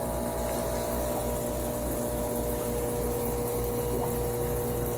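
Steady hum of an aquarium air pump with several constant pitched tones and a low throb pulsing a few times a second, under faint water bubbling from a sponge filter.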